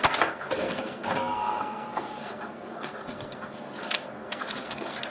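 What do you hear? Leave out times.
Workbench handling noise: a run of irregular light clicks and small knocks as metal tweezers and soldering tools are picked up and put down on the bench.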